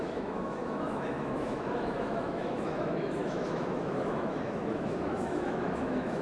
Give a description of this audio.
opening of an art exhibition, walk through huge open empty space with few wall barriers